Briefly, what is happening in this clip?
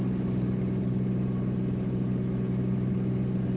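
Small propeller plane's engine and propeller in steady cruise, heard from inside the cabin: a loud, even drone with a low hum that doesn't change.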